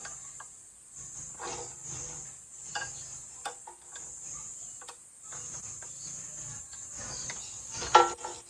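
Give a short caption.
Metal clicks, knocks and scraping from adjusting and clamping the steel vise fence on the base of a Bosch GCO 220 cut-off saw, its hex bolts worked with a key and its vise screw turned by hand.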